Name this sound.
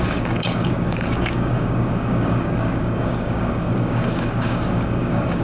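coloring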